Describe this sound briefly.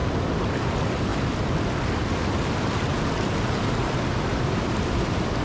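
Steady rushing of flowing river water, an even noise that holds at one level throughout.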